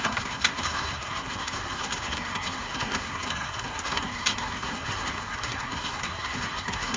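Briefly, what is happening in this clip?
Light rain pattering and dripping: many small irregular drop ticks over a faint steady hiss.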